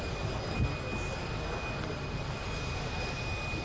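Steady background hum with a faint, thin high-pitched whine running under it, and one soft low thump about a second in.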